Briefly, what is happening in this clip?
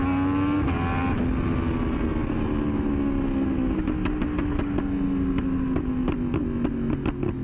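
Yamaha R1M's crossplane inline-four heard from the bike while riding.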